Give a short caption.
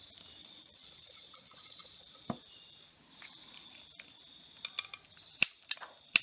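Metal screw-top lid being turned and handled on a small glass jar, with a run of light clicks of metal on glass.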